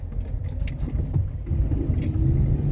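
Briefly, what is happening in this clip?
Car engine and tyres on a wet road heard from inside the cabin.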